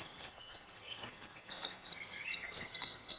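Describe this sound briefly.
Wild birds singing: repeated short phrases of quick, high chirps, several notes in each, with a few longer steady whistles, over a faint steady hiss.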